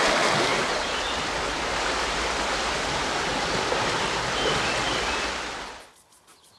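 Fast-flowing river rushing over a stony bed in a steady rush of water noise that cuts off abruptly about five and a half seconds in. After that it is near quiet, with a couple of faint clicks near the end.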